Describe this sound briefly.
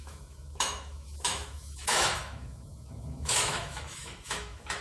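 Hand-cranked tube roller bending a galvanized steel tube into a ring: irregular metallic clunks and scrapes as the tube is fed through the rollers.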